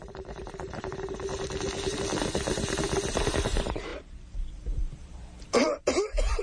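Bong hit: water bubbling and gurgling through a bong, growing louder for about four seconds, then several coughs near the end.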